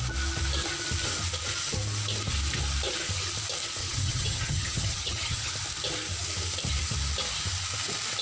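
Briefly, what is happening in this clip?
Sliced bitter gourd, oyster mushrooms and fish cake sizzling in a wok as a metal spatula stirs and turns them, with light scraping ticks of the spatula against the pan.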